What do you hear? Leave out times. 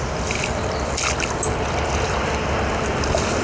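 Water sloshing, with a few short splashes, as a hooked barbel thrashes at the surface and is drawn into a landing net, over a steady low rumble.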